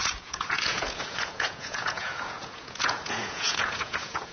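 Scattered knocks, clicks and light rustling from a person moving about and handling things in a classroom, the sharpest knocks about a second in and about three seconds in.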